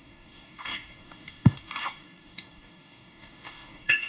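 A metal teaspoon clinking and tapping against a kadai as teaspoons of oil are spooned in: about five short, separate clinks, one a duller knock about one and a half seconds in.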